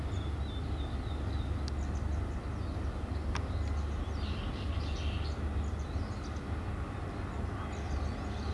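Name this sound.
bird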